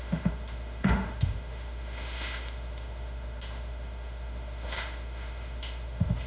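A handful of short knocks and clicks as a polystone statue is worked down onto the peg of its heavy base, a tight fit. The loudest knock comes just under a second in, with fainter ticks after it and another pair of knocks near the end.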